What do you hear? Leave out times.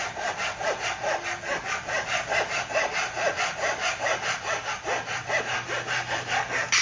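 Small Craft 145 fast-cut hand saw rasping through a dry wooden batten with rapid, even strokes.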